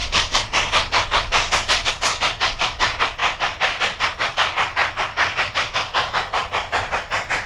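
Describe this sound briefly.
Narrow-gauge steam locomotive working upgrade, its exhaust beating out rapid, even chuffs over a steady hiss of steam.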